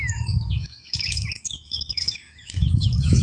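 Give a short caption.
Birds chirping.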